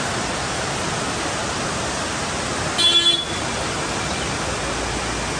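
Steady road and wind noise of a moving car, with one short vehicle horn honk about two and a half seconds in.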